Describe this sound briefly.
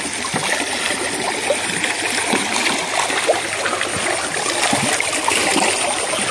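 Small waves lapping against the rocks at a reservoir's edge: a steady watery wash with scattered small knocks.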